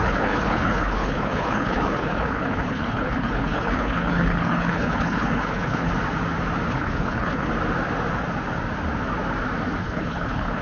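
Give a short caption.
Steady road traffic on a wide multi-lane road: cars passing below blend into a continuous rush of tyres and engines.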